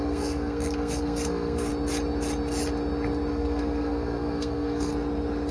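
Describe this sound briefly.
A steady mechanical hum with two level tones runs throughout. Over it come faint, irregular clicks and light metal ticks from hand tools on the bolts of a Holley 4150 carburetor's primary fuel bowl as they are loosened.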